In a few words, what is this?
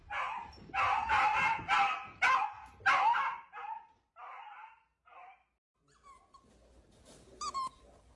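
dog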